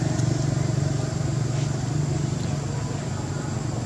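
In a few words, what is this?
vehicle engine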